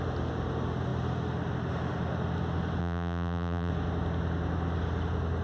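Steady low machine hum with no change in pitch or level.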